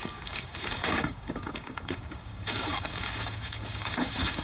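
Packaging being handled while unboxing a garden cart: two sharp knocks near the start, the second the loudest, then a steady crinkling rustle of plastic wrap with a few small clicks.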